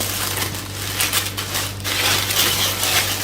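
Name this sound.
tissue paper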